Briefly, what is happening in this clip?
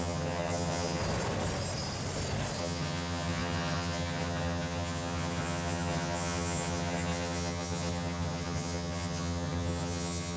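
Norfolk Southern double-stack intermodal freight train rolling steadily past, its steel wheels running over the rail joints. Short high-pitched wheel squeals come and go throughout.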